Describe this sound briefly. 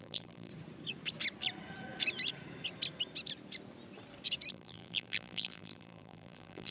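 A caged sogon bird giving short, sharp, high chirps at irregular intervals.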